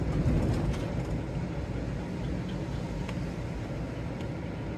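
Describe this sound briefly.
Ford Raptor pickup driving.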